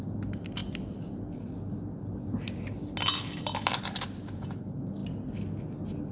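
Metal hand tools clinking against each other and the engine's valve gear: a short cluster of light metallic clinks and jingles about three seconds in, over a steady low hum.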